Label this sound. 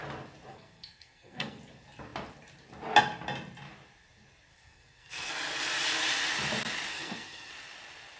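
frying food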